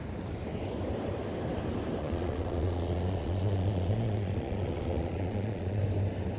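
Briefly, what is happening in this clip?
Steady rushing of river water, white water pouring over a weir, heard as an even noise with a low rumble.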